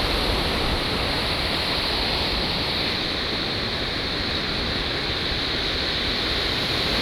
長光, Changbin Township - sound of the waves
sound of the waves